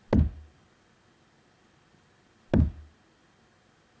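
Two steel-tip darts striking a bristle dartboard, each a short sharp thud, about two and a half seconds apart.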